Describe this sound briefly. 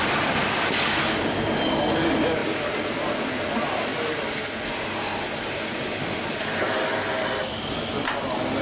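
Steady mechanical noise from an IEMCA bar unloader handling steel bars, with a hiss and background voices.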